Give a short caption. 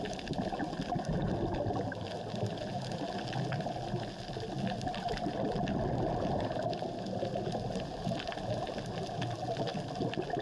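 Underwater sound picked up by a camera in its waterproof housing.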